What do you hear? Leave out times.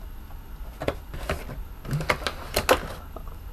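Plastic and cardboard action-figure packaging being handled as the figure is taken out of its box.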